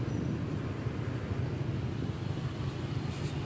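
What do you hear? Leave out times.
Loud, steady motorbike and scooter traffic noise heard from a moving motorbike, with a low engine and road hum. Horns toot several times.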